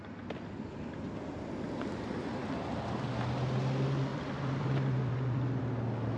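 A small SUV driving past at low speed on a paved road: tyre noise and a low engine hum swell as it comes alongside, about three or three and a half seconds in.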